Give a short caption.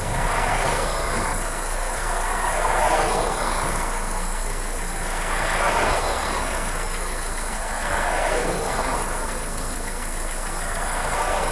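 Car engine running, with a steady low rumble heard from inside the cabin as it drives a rough, muddy track.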